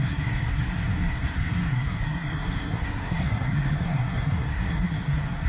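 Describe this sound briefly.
Jet ski engine running steadily at cruising speed of around 60 km/h, with water and rushing-air noise.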